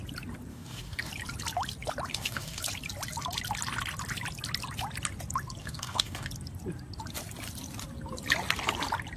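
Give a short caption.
Water trickling and dripping from a net-covered wire fish trap as it is lifted and handled, with scattered small splashes and knocks.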